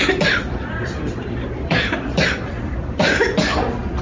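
A person coughing in three bouts, each a pair of quick coughs, about a second and a half apart.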